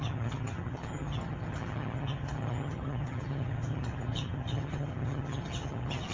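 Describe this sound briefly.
Short, high chirps of small birds over a steady hiss of falling rain.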